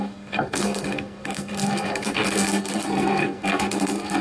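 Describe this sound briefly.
Rewound microwave-oven transformer with a thick 2-gauge secondary humming steadily under a short circuit, over loud crackling buzz from sparks arcing at the shorted secondary.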